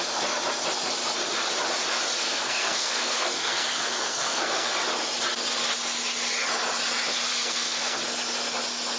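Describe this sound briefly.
Pet grooming dryer blowing onto a freshly bathed dog in a crate.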